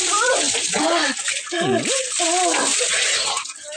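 Water poured from a pot over a person's head, splashing down loudly onto the body and floor in a steady rush, with a voice crying out over it.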